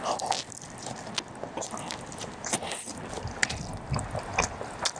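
Chewing a mouthful of Chapagetti black-bean instant noodles, with many short wet mouth clicks and smacks.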